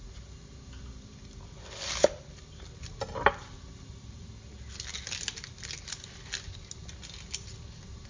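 Onion being cut and split apart on a wooden cutting board: two sharp crunches about two and three and a half seconds in, then a run of crisp crackles and rustles as the onion pieces are handled.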